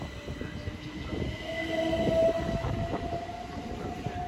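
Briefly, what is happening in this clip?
Southern Class 377 Electrostar electric multiple unit pulling out and accelerating away, its traction motors giving a slowly rising whine over the low rumble and clatter of its wheels on the rails.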